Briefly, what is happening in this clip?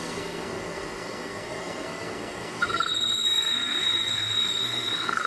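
CNC lathe machining a piston end.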